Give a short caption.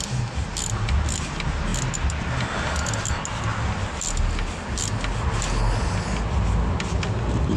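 Ratchet wrench on a long socket extension clicking and clinking irregularly as it turns the screws on a truck's air dryer, over a low rumble.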